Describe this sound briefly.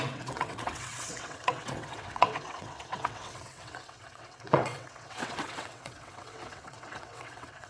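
A wooden spoon stirring chunks of pork and taro in a stainless steel pot, with scattered knocks of the spoon against the pot over a low sizzle of the meat frying.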